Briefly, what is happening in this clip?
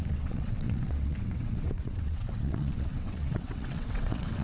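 Wind buffeting the microphone of a bike-mounted camera, a heavy steady rumble, while a mountain bike rolls over a gravel road, its tyres crunching and small ticks and rattles scattered through.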